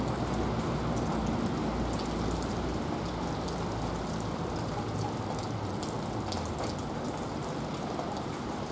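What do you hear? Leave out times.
Steady rain falling with scattered drips and patters.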